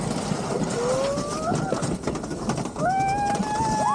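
Mountain-coaster cart running fast down its rail track with a steady rumble and wind noise. A child's voice rises in a gliding shout about a second in, and a long held shout of excitement comes near the end.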